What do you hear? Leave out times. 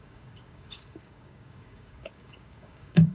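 A person's breathy vocal noises close to the microphone.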